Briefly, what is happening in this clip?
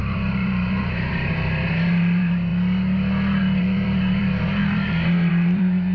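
KTM 890 Duke R's parallel-twin engine running under way, heard from onboard.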